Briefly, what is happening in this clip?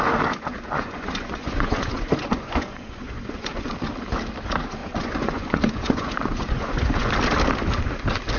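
Mountain bike descending a rough downhill trail: tyres rolling over dirt and rocks, with chain and frame rattling in constant clicks and knocks and a heavy wind rumble on the helmet-camera microphone.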